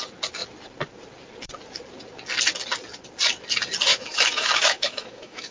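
Foil trading-card pack being opened by hand. Faint, short crinkles of the wrapper start about two and a half seconds in and come in a quick run for a couple of seconds.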